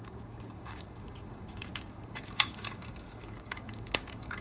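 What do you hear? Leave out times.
Parts of a 1:24 scale Maisto Ferrari Enzo die-cast model being handled and fitted together by hand: scattered sharp plastic clicks and taps, a few of them louder.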